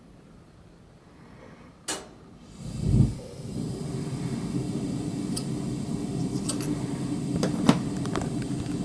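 Handling noise as the camera is taken off the microscope eyepiece: a sharp click a little over one and a half seconds in, a dull thump about a second later, then a steady low hum with scattered small clicks and taps.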